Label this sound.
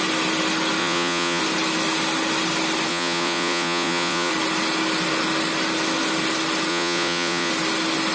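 food processor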